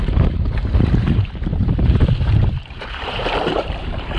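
Wind buffeting the microphone over water splashing and lapping against a jet ski's hull. About two and a half seconds in, the wind rumble drops away and the hiss of splashing water comes forward.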